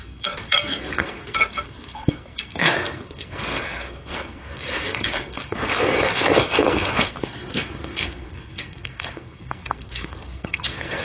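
Close-up eating sounds: crab shells cracking and snapping as the legs are broken apart and bitten, with chewing. The loudest stretch comes about five and a half seconds in.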